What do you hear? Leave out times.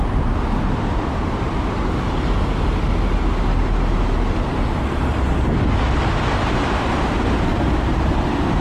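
City street traffic: cars passing one after another, each rising and fading over a steady background rush.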